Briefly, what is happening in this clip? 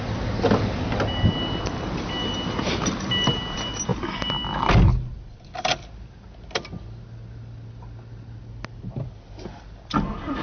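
A car door shuts with a heavy thump.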